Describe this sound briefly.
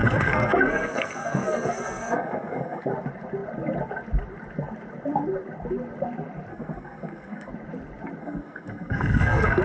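Scuba diver breathing through a regulator underwater.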